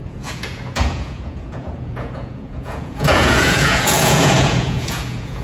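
Ryobi cordless drill/driver driving a screw up through the sheet-metal inner wheel tub: a sharp knock about a second in, then a loud run of about two seconds starting around three seconds in, loudest just after four seconds.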